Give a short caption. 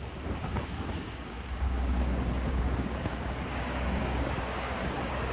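Boat motor running under way, a steady low drone with rushing wind and water over it.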